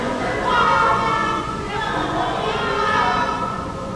Neustadt-Nord, Cologne, Germany - Neighbours singing
Neighbours singing in the backyard.
21 June, 23:14